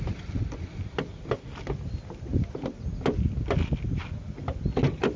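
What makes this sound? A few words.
footsteps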